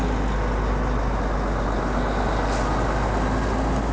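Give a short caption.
Semi-truck with a trailer of round straw bales driving by on a snowy road: steady engine and tyre noise with a deep rumble.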